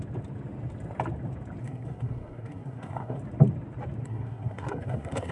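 Steady low water-and-wind noise around a small fiberglass fishing boat sitting on open water, with a few faint short knocks.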